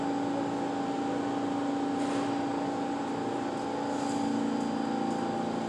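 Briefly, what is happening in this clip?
Subway car standing at the platform with its doors open, its air-conditioning and on-board equipment running with a steady hum and hiss.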